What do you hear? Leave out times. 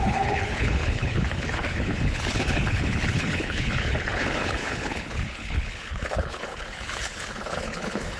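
Mountain bike riding down a rough enduro trail: wind buffeting the camera microphone over the rumble and rattle of tyres and bike on rough ground.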